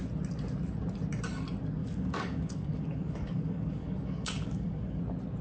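Two people eating at a table: chewing and wet mouth sounds, with a few sharp clicks of knives and forks against plates, over a steady low hum.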